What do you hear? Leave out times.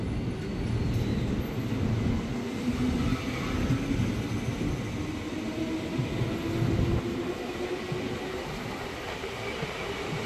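KRL Commuter Line electric train running past close by and pulling away, wheels clattering over the rail joints.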